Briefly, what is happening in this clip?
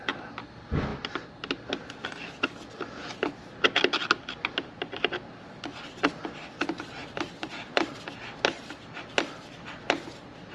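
Flathead screwdriver turning the screw of a worm-drive hose clamp to tighten it.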